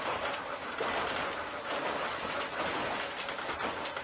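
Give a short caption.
Kanbara Railway Moha 41 electric railcar running along the line, heard from inside the front of the car.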